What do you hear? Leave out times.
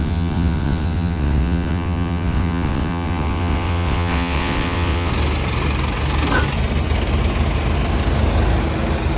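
Mahindra tractor diesel engine running steadily while the tractor pulls a trolley over mud.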